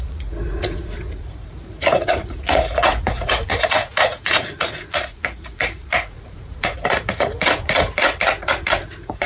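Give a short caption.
A thin stick scraping the inside of a clear plastic mixing cup to get the last of the pour out.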